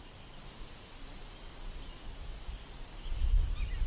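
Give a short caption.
An insect trilling on one high, even, pulsing note.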